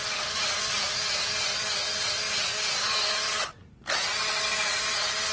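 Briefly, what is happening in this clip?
Drill spinning a wire wheel brush against brick pavers to scrub stains off them.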